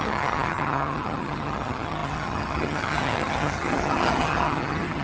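Street traffic: vehicles passing, their tyre and engine noise swelling and fading twice, with a few short low thumps about three and a half seconds in.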